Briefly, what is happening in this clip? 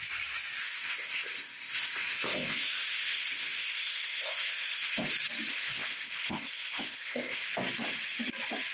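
Ribs and vegetables sizzling steadily in a frying pan.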